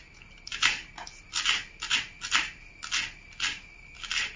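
Kitchen knife chopping fresh coriander leaves on a plastic cutting board, a sharp knock of the blade on the board about twice a second.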